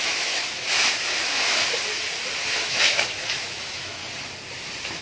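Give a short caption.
Dry straw fodder rustling as it is scooped up in armfuls by hand.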